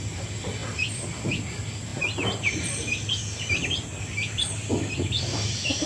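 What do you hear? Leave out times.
A hen clucking now and then, low, while chicks peep in many short, high, falling cheeps.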